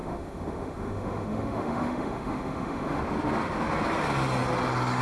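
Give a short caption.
A car driving past on the street.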